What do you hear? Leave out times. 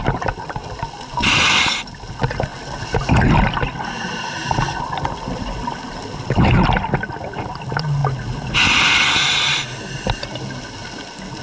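Scuba diver breathing through a regulator underwater.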